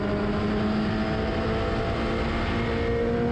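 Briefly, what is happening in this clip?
Superbike at highway speed: steady wind rush and engine noise.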